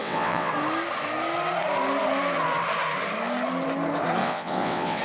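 Two drift cars, a BMW 3 Series sedan and a Nissan S-chassis coupe, sliding sideways in tandem. Both engines rev up and down on the throttle while the tyres skid and squeal throughout.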